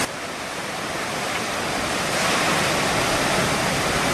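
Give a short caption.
Heavy surf: big waves breaking against a concrete seawall, a dense steady roar of crashing water and spray.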